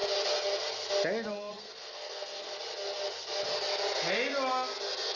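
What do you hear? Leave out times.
Spirit box radio sweeping through stations.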